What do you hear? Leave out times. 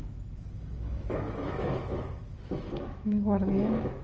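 A woman's soft, halting speech with breathy pauses, over a steady low rumble.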